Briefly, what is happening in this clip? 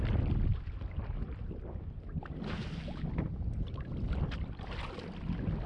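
Kayak paddle strokes splashing and water sloshing against the hull, with wind buffeting the microphone.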